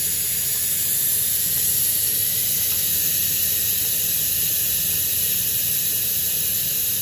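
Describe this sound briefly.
Electric pressure multicooker venting steam through its pressure-release valve: a steady loud hiss as the cooker's pressure is let down after cooking, over a steady low hum.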